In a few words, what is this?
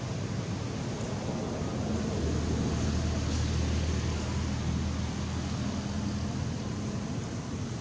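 background noise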